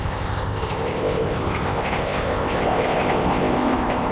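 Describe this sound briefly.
A vehicle passing close by.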